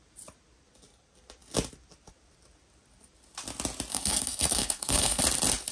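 A single light tap, then about three seconds of crackling, tearing noise from masking tape being pulled and pressed onto a canvas.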